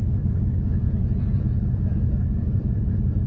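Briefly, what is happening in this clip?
Steady low rumble of a high-speed passenger ferry's engines running as the ferry gets under way.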